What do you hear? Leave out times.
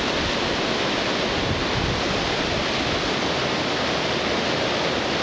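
Fast, turbulent river rapids rushing steadily.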